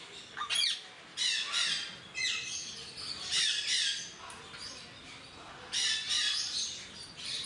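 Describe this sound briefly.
Timneh grey parrots calling: a run of short whistles and squawks that sweep quickly up and down in pitch, in clusters with brief pauses between.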